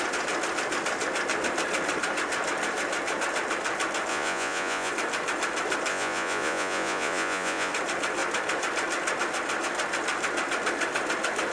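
Steady hissing splash of water pouring from a pipe under a steam tank locomotive's footplate onto the trackside ballast, with a fast, even flutter in it.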